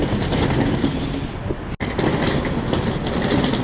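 Steady rumbling street noise at night, picked up on a body-held action camera's microphone while walking, broken by two abrupt dropouts where the footage is cut.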